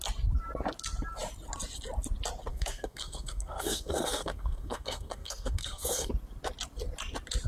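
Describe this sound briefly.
A person chewing mouthfuls of cooked leafy greens and rice, a dense run of small wet clicks with no regular rhythm.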